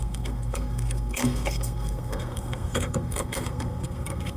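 Long flat screwdriver prying the wire retaining ring and plastic retainer off a charge tube's metal coupler: a handful of scattered metallic clicks and clinks, the loudest about a second in with a short ring after it.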